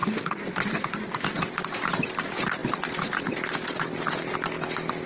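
Hooves of a harnessed cart horse clip-clopping on an asphalt road, several sharp, uneven strikes a second.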